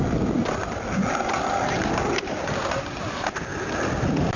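Skateboard wheels rolling on a concrete skatepark bowl: a steady rumble, broken by several sharp clacks.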